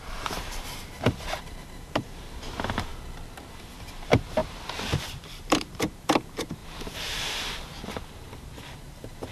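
Interior controls of a 2022 Lexus ES 350 being pressed and worked by hand to check for rattles: sharp plastic clicks and knocks from the center-stack buttons and the gear shift knob, several in quick succession about halfway through, then a brief rubbing sound near the end.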